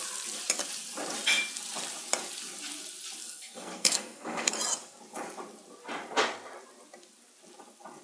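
A metal ladle scrapes and clinks against a metal karahi as onions and spices are stirred and fried in hot oil, with a steady sizzle underneath. Several louder scrapes and knocks come through, and the stirring eases off about seven seconds in.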